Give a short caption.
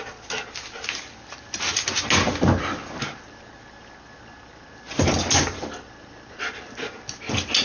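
A Siberian husky pawing and scrabbling at a fabric dog bed and the wooden floor while chasing a laser dot, in a string of short scratchy bursts with quiet gaps.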